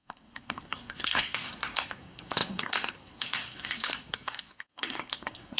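Mayonnaise squeezed from a plastic squeeze bottle onto shredded vegetables: a dense run of irregular crackles and sputtering clicks as the sauce and air are forced out of the nozzle. The run is broken by a brief silence about two-thirds through and starts again near the end.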